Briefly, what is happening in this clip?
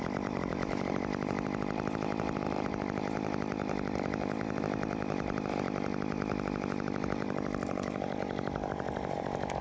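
Chainsaw running.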